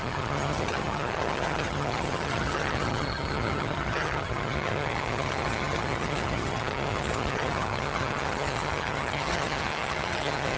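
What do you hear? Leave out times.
Cars and heavy lorries driving across a road level crossing: engines running and tyre noise, with a series of knocks and clatters as wheels go over the rails and crossing panels.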